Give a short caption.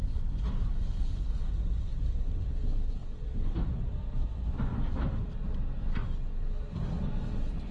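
A car's steady low rumble of engine and road noise, heard from inside the cabin.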